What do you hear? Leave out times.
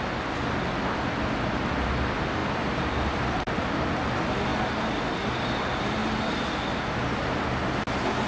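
Fire engines running at a fire scene.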